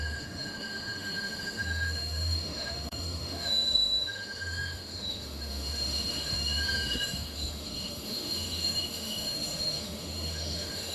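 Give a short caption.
Train wheels squealing against the rails: several high, steady squeal tones that swell and fade, over a low rumble of the moving train.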